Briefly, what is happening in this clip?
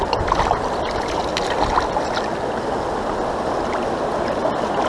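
Fast-flowing river water rushing steadily.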